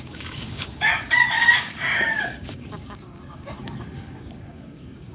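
A rooster crows once, a single multi-part call of about a second and a half starting about a second in.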